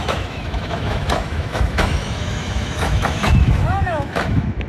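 Small electric kick scooter riding over concrete paving, its motor giving a faint high whine that drifts up and down in pitch, with sharp clicks along the way. A short high call, like a child's voice, comes just under four seconds in.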